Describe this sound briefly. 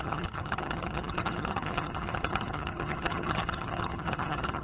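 Motorcycle engine running at a steady cruising pace, mixed with wind rushing over a camera mounted on the bike.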